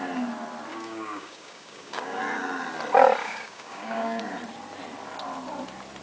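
Nelore cattle mooing, several calls one after another and overlapping, the loudest a short call a little past the middle.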